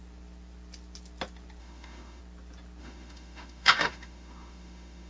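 Small clicks and ticks from a wire connector being pushed onto a circuit board in a plastic housing, with a louder short clatter of clicks about three and a half seconds in. A faint steady electrical hum sits underneath.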